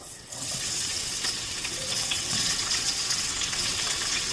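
Chopped onions hitting hot olive oil in a saucepan and sizzling steadily from about half a second in, as they begin to sauté.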